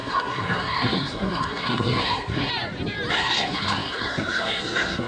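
Several voices shouting and calling over one another at a soccer game, with no clear words.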